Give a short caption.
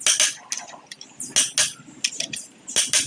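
Irregular sharp metallic clicks and clinks from a long torque wrench and 19 mm socket tightening the crankshaft bearing-cap bolts of a Perkins 152 diesel engine block to 100 pounds.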